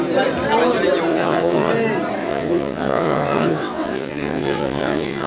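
Crowd chatter: many people talking at once in a large room, voices overlapping.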